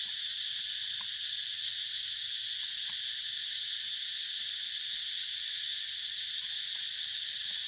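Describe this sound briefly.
Steady, unbroken drone of an insect chorus.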